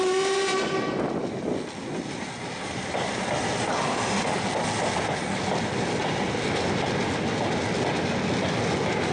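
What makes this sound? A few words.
steam train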